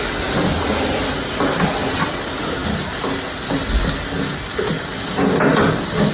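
Chickpeas, tomato and onion sizzling in a frying pan as a spoon stirs and scrapes through them, with small knocks of the spoon on the pan and a louder scrape about five and a half seconds in.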